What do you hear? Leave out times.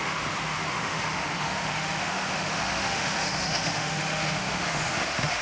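Steady rush of a creek flowing under the bridge, with a low steady hum underneath.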